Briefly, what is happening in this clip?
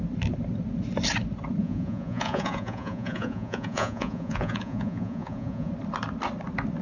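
Small plastic clicks and taps from handling a transparent ClearTech portable CD player as a disc is loaded and its clear lid is closed.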